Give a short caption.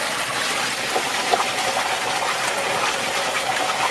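Pond water flowing steadily from a pipe into a homemade aquarium-tank sieve filter, trickling and splashing.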